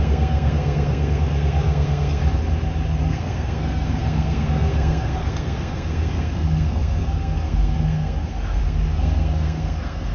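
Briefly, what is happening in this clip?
Pickup truck driving slowly while towing a dump trailer loaded with about two to three tons of rock.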